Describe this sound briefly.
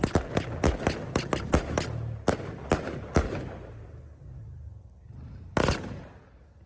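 A 32-shot angled consumer fireworks cake firing.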